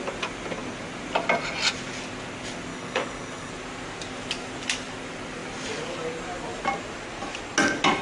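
Ratchet wrench with a socket extension on a car subframe bolt. Scattered metallic clicks and clinks come first, then a quick run of ratchet clicks near the end, which is the loudest part.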